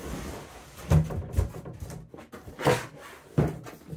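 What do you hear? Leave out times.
Cardboard scraping and knocking as a boxed gift set is pulled up out of a cardboard shipping box, with several sharp knocks and scrapes.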